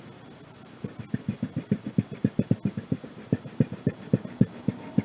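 Rapid back-and-forth coloring strokes on paper, about four to five a second, starting about a second in.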